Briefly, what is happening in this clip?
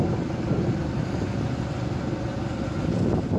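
Small narrow-gauge locomotive running slowly along the track and drawing up alongside a coach.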